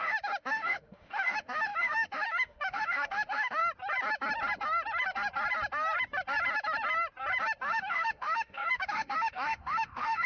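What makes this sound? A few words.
goose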